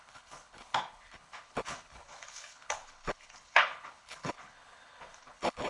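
A knife trimming raw beef on a plastic cutting board: scattered light clicks and knocks of the blade and handle against the board, with the loudest knock about three and a half seconds in.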